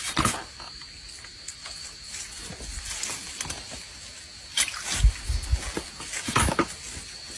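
Scattered knocks, clicks and rustles as a long eel-catching tool pokes and scrapes through dry straw, leaf litter and mud at a ditch edge. The loudest knocks come about 1 second and 6 seconds in.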